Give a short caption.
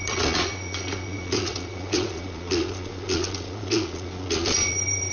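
Facit NTK mechanical calculator being hand-cranked through a division.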